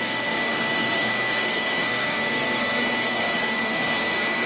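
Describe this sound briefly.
A small air blower runs steadily, drying the teeth with a whooshing hiss and a thin high whine that sounds like a little hair dryer.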